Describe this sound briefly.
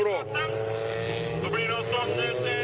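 Several race cars on a dirt track with their engines revving hard.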